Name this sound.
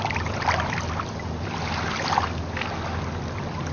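lake waves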